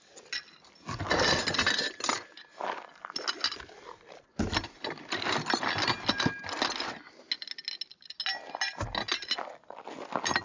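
Steel sawmill parts (threaded leveling feet and brackets) clinking and clattering as they are handled, with irregular clusters of knocks and brief metallic ringing.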